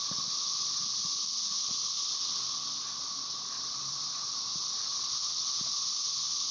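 Chorus of Magicicada tredecassini periodical cicadas: a high, hissing buzz from many insects that swells and fades in waves, rising twice. Underneath runs a steady, lower-pitched drone from Magicicada tredecim.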